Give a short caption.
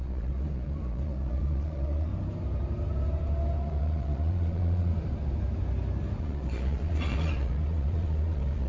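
Interior of a Volvo B7TL double-decker bus under way: the diesel engine's steady low rumble with drivetrain whines that rise slowly in pitch.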